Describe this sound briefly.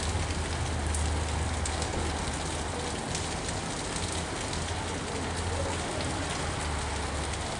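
Steady rain falling: a continuous hiss dotted with many small drop ticks, over a low rumble that comes and goes.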